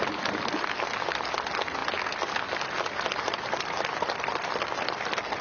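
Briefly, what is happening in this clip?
Audience applauding: many hands clapping at once in a steady, even wash.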